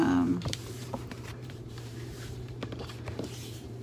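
A short hummed voice sound at the very start, then faint rubbing and light taps of hands pressing and smoothing the paper covers of a handmade junk journal flat, over a faint steady low hum.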